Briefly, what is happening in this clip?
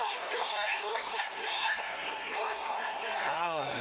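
Boxing arena crowd shouting and cheering after a knockdown, many voices overlapping.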